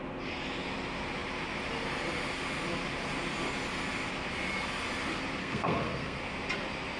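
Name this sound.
welding arc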